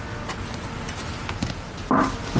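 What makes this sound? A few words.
room tone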